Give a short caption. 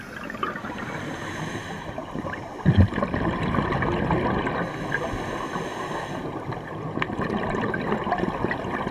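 Underwater sound of a scuba diver breathing through a regulator.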